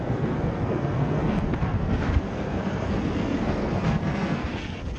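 Wind buffeting the microphone of a camera on a moving bicycle: a steady, uneven rumble of rushing air.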